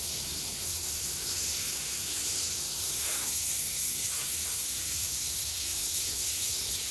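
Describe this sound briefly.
Compressed-air line leaking: a steady hiss over a low, even rumble.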